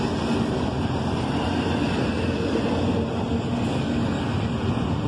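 Double-stack intermodal well cars of a CSX freight train rolling past: a steady rumble of steel wheels on the rails, with a faint steady hum underneath.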